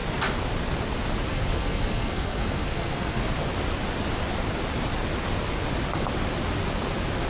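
Steady hiss of background noise on the lecture recording, with one sharp click about half a second in and a quick double click near the end.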